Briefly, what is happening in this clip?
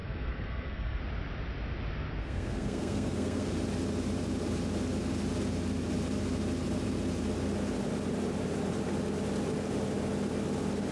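New Holland TC5.90 combine harvester running under load while threshing barley: a steady mechanical drone of engine and threshing machinery as straw is thrown out of the rear.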